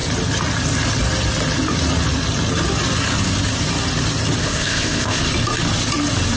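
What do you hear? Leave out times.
Squash chunks being stirred into sizzling meat, onion and tomato in a cooking pot with a plastic spatula.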